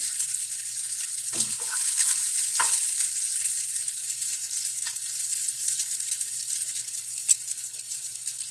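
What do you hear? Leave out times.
Sliced garlic and onion sizzling in a nonstick frying pan with a steady hiss, stirred with a wooden spatula that knocks lightly against the pan a few times.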